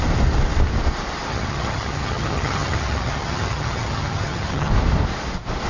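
Storm wind gusting through trees, a steady rushing noise, with gusts buffeting the microphone in low rumbling blasts during the first second and again from about five seconds in.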